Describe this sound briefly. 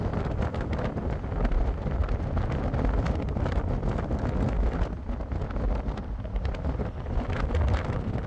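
Road noise of a moving car, with wind buffeting the microphone in uneven gusts.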